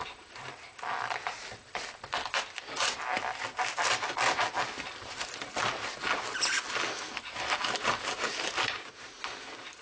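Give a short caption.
A shredded Nike LeBron high-top sneaker being handled and pulled at, its torn upper and mesh making scratchy rustling in irregular bursts with short pauses.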